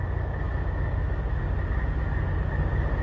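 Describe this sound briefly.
Semi-truck diesel engine idling: a steady low rumble with a thin, steady high whine over it.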